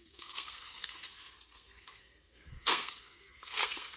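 A billhook chopping into brush and woody stems: several sharp strikes, the loudest near three seconds in with a dull thud under it.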